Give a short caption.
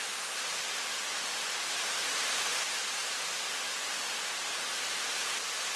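Waterfall: the steady rush of falling water, even and unbroken, cutting in and out abruptly.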